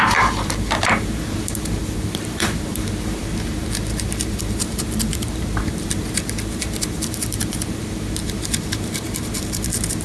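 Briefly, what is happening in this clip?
Scattered clicks and taps of plastic containers being handled.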